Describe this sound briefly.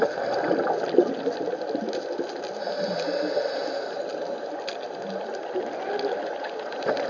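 Scuba diver's breathing heard underwater.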